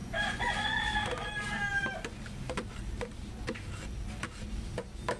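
A rooster crows once, a drawn-out call of nearly two seconds, over a steady low rumble. About half a dozen sharp clicks follow.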